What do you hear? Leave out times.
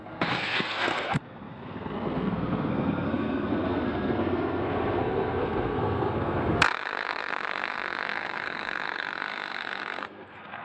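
Military helicopter flying, its engine and rotor tone sliding in pitch, broken by several bursts of gunfire.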